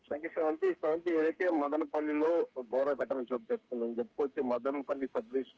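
Speech only: a news reader narrating the bulletin in Telugu, speaking without a break.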